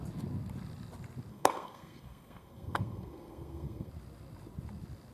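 Baseballs smacking into leather gloves during a game of catch: sharp pops, the loudest about one and a half seconds in and another about a second later, over low wind rumble.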